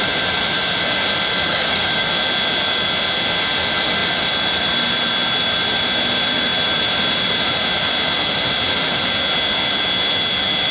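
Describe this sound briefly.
Boeing 737 jet engines running at idle: a steady high whine over an even rush, with no change in pitch.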